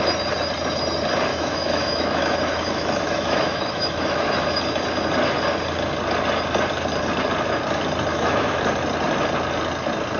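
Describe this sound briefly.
Borewell drilling rig hammering into the ground: a loud, dense, rapid hammering with machine noise.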